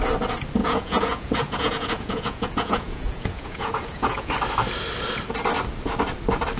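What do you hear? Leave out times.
Sharpie marker rubbing across paper in short, irregular scratchy strokes, laying in dark shading.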